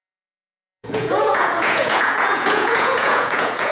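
Silence for about the first second, then a group of people clapping their hands, with several voices calling out over the claps.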